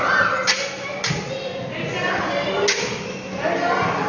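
Metal pins of a pin-art wall clicking and knocking as a hand pushes into them: two sharp clicks about two seconds apart and a dull thud between them.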